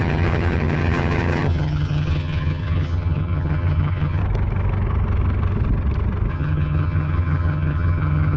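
A fishing boat's engine running steadily with an even low drone; the sound changes abruptly about one and a half seconds in, and there is a light knock a little past the middle.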